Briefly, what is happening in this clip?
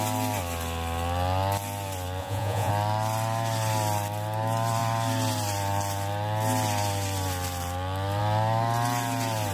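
Ryu backpack brush cutter engine running at high revs while cutting tall, thick grass.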